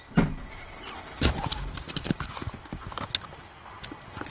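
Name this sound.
kitten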